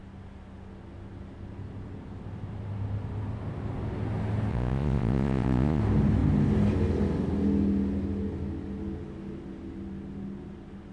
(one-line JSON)
{"title": "金崙村, Taimali Township - Small village", "date": "2014-09-05 11:32:00", "description": "In front of the convenience store, Hot weather, Traffic Sound, Small village\nZoom H2n MS+XY", "latitude": "22.53", "longitude": "120.96", "altitude": "29", "timezone": "Asia/Taipei"}